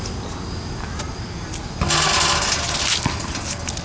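A basketball bounced on an outdoor asphalt court: a few faint bounces, a rattling for about a second about two seconds in, then one sharp bounce of the ball just past three seconds.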